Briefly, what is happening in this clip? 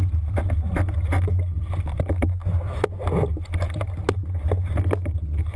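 Steady low underwater rumble of a trolling boat's engine and water rushing past a submerged camera housing, with scattered clicks and knocks.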